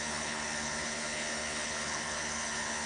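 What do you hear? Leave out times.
Nespresso Virtuo machine brewing.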